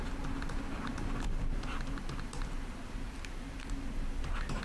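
Light, irregular clicks and taps of a stylus tip on a tablet screen during handwriting, over a faint low hum.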